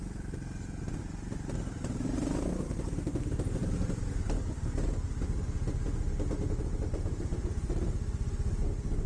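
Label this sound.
motorcycle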